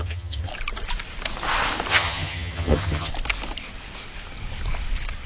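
Wind rumbling on the microphone over water sounds around a paddled kayak. Near the end comes one short buzzy, kazoo-like bird call.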